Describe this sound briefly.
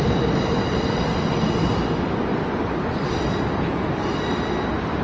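Amtrak Capitol Corridor passenger train of bilevel cars rolling slowly on the tracks, a steady rumble throughout.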